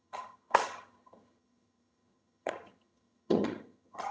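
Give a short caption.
Indoor golf chip shots: sharp knocks of a club striking the ball off a hitting mat and the ball bouncing on a hard floor, about seven knocks spread out at uneven gaps.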